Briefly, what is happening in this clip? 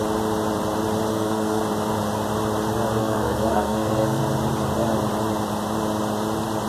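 A steady hum made of several held low tones over a constant hiss, unchanging throughout.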